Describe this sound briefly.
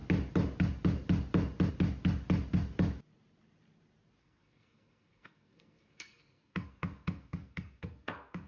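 Raw pork cutlets being pounded with a tenderising tool on a paper towel over the countertop.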